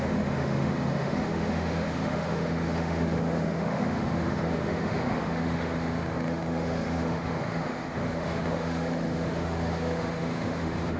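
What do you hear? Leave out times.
Helicopter turbine engine and rotor running close by, a loud steady drone with a deep rotor beat.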